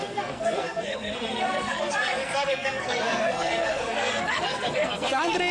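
A crowd of people chattering, many voices talking over one another.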